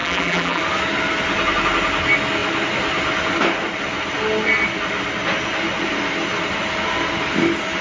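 Steady mechanical whir and hum of a CNC lathe and its workshop, with a constant mid-pitched tone and a few faint clicks.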